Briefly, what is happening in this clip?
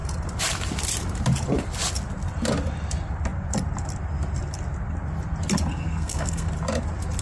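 Irregular clicks and light metallic clinks of a screwdriver working the screw terminals of a three-way light switch as wires are fastened, over a steady low background rumble.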